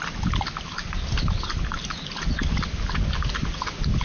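Dog lapping milk from a cut-down plastic container: a quick, irregular run of wet laps and small clicks, over an uneven low rumble.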